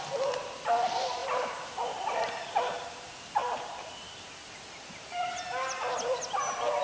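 A pack of rabbit hounds baying in several overlapping voices on a rabbit's trail, easing off for a second or two midway and picking up again.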